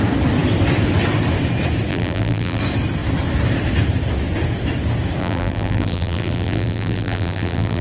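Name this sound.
freight train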